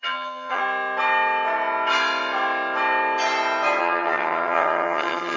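Bells ringing a slow sequence of notes, a new strike about every half second, each note ringing on under the next.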